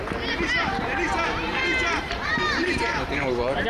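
Several voices calling and shouting over one another at a youth football match, with the calls growing louder near the end.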